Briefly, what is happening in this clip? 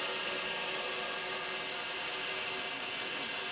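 CNC wire foam-cutting machine running while its wire cuts through a polystyrene foam slab: a steady mechanical drone with several high whining tones that hold constant.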